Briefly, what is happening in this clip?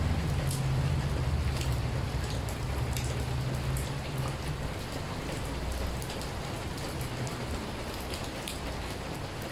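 Rain falling steadily into a wide puddle of standing water on pavement: a constant hiss with the sharp clicks of single drops hitting the water.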